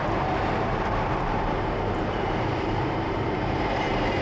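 A fan running steadily, an even rushing noise over a low hum.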